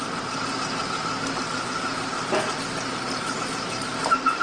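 1A616 lathe turning a steel bar on a heavy 7 mm deep cut at 0.2 mm per revolution, its spindle motor driven directly by a frequency inverter with no gearbox. It gives a steady whine over the cutting noise, with a few sharper crackles near the end. The motor is under load but keeps pulling through the cut.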